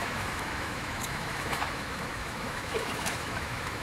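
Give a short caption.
River water running and splashing around men wading as they push a dirt bike out of the stream onto the bank.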